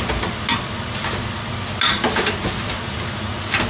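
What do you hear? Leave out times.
A cooking utensil knocking and scraping against a stainless steel pot as rice noodles are tossed and mixed, in irregular clinks.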